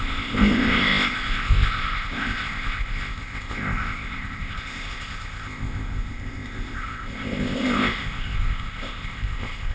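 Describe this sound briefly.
Off-road motorcycle engine revving up and dropping back again and again as the rider opens and closes the throttle and shifts gears, under a steady rush of wind and tyre noise on the dirt track.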